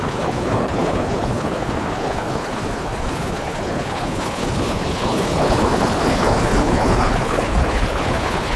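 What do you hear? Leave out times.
Surf breaking and washing up a sandy beach.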